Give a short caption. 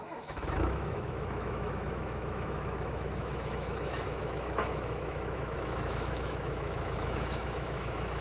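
Compact tractor's diesel engine running steadily as it drags a chained log over the forest floor, with a few sharp clicks.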